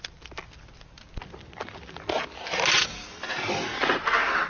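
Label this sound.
baseball bat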